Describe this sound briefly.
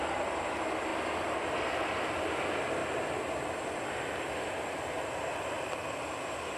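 Airbus A320-200 jet engines during landing rollout on the runway.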